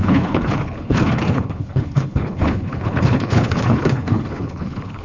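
Small metal jon boat being pulled by its bow rope up over a curb and across concrete, its hull rumbling and clattering with many irregular knocks.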